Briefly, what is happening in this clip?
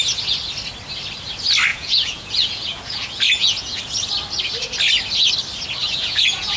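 A busy chorus of small birds chirping: many short high chirps overlapping, with a few short sliding whistle notes.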